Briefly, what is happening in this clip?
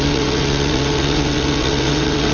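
Hammer-mill pulverizer driven by a belt from an electric motor, running steadily with a constant multi-tone hum while turmeric is fed into its hopper and ground.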